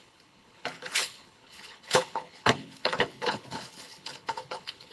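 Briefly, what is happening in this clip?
Irregular sharp taps and knocks, with two longer stretches of scraping, from hand work on materials.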